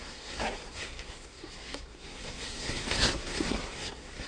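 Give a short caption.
Light handling noises of board game contents and packaging: scattered soft taps and clicks with some rustling.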